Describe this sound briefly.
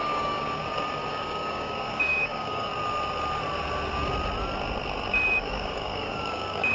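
Radio-channel static.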